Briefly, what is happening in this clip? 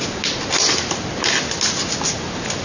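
Kami origami paper crinkling and crackling in the hands as a folded model is pinched and shaped, with irregular crisp crackles scattered throughout.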